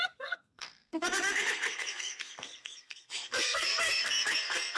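Loud, high-pitched laughter in two long runs of quick 'ha' pulses. The first begins about a second in, and the second starts about three and a half seconds in.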